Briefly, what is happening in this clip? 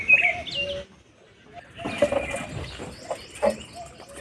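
Scattered snaps and rustles of spinach stems being broken off the leaves by hand.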